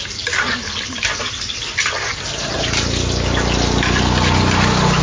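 Wet shredded green papaya salad being tossed and scooped in a wooden mortar: squelchy, liquid mixing sounds with light knocks of a spoon against the mortar. A steady low hum comes in about halfway through and grows louder.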